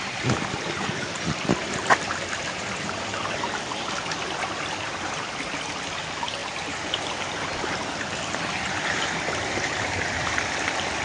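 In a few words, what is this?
water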